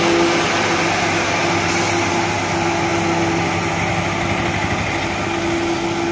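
Tata SE 1616 truck's diesel engine running steadily, with a constant hum.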